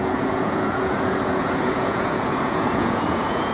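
Škoda 30T ForCity Plus low-floor electric tram running at close range: a steady rumble with a constant high whine from its electrical equipment, and a fainter whine rising in pitch over the second half.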